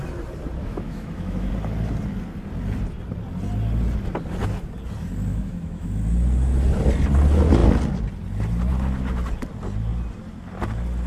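Turbo-diesel 4WD engine working under load as the vehicle crawls up a rock step, its revs rising and falling, loudest about seven to eight seconds in. A few sharp knocks stand out along the way.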